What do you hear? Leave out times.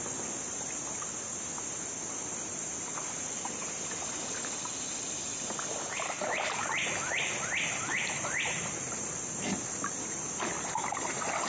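Steady high-pitched drone of insects in the swamp, with the light splash and drip of kayak paddles now and then.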